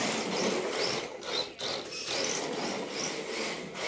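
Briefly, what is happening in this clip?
Electric RC drift car (Exceed RC Drift King) drifting on a hardwood floor: tyres skidding across the wood under the high whine of its motor, which rises and falls over and over as the throttle is worked.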